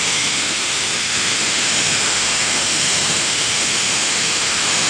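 Pressure cooker on a gas stove venting steam through its weight valve in a loud, steady hiss. This is the cooker's whistle going off, the sign that the rice inside is cooked.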